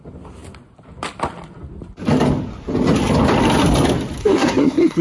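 Two light knocks, then a loud stretch of scraping and creaking from the rusty body of a 1973 Plymouth Scamp as its trunk lid is worked by hand.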